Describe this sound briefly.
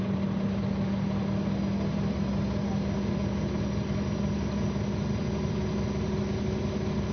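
Caterpillar C13 ACERT diesel of a NABI 40-SFW transit bus, heard from the rear seats inside the bus. It runs steadily.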